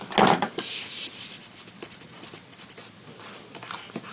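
A short loud rush of noise about half a second in, then a hand rubbing and wiping across a MacBook Pro's aluminium lid in its cardboard box, with soft rubbing and light scrapes.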